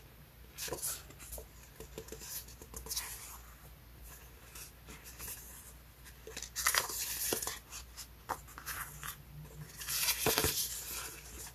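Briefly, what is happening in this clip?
Paper sticker sheets handled by hand: faint, intermittent rustling and sliding as the sheets are fanned out and rubbed against each other.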